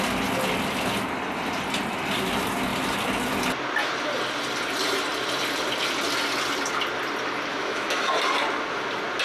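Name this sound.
water tap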